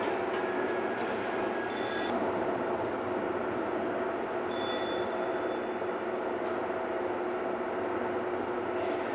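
Steady mechanical hum with a constant low tone, broken by two brief high-pitched squeaks about two and five seconds in.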